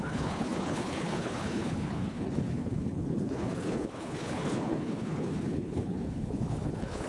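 Small surf breaking and washing in over the shallows, the hiss swelling and falling with each wave, over a steady rumble of wind on the microphone.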